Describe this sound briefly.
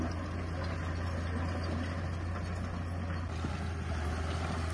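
Heavy diesel engine of a bulldozer working, a steady low drone with the clatter and noise of the machine over it. The engine note drops a step a few times as the load changes.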